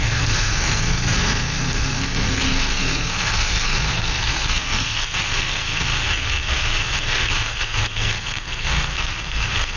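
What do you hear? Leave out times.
Pieces of hamburger patty frying in hot oil in a small nonstick pan: a steady sizzle with dense crackling.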